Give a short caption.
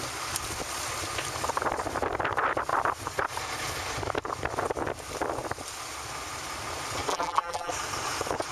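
Wind buffeting the microphone on an open fishing boat over the steady noise of the boat's engine and the sea.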